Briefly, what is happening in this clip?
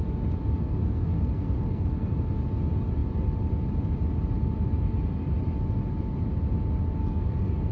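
Airliner cabin noise on the approach to landing: a steady, loud rumble of engines and airflow with a thin, constant engine whine.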